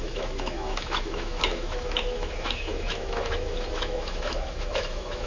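A person chewing stuffed squid close to the microphone: faint, irregular small wet clicks of the mouth.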